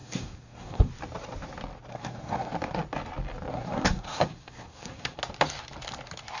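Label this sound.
card packs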